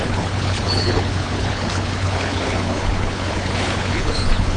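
Small waves washing over jetty rocks, with wind and a low steady drone of boat engines on the inlet. A few faint, short high chirps come through about a second in and again near the end.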